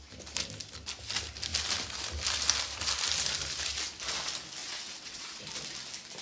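Newspaper crinkling and rustling under puppies' paws, a dense run of small crackles that is busiest in the middle.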